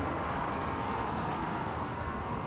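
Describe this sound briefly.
Road traffic on a multi-lane road: a steady hiss of tyres and engines that swells several times as vehicles pass close by.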